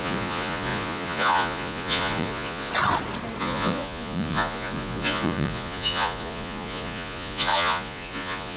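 Long metal spoon scraping and stirring goat tripe massalé in a large aluminium pot, in short strokes about once a second. The food sizzles underneath.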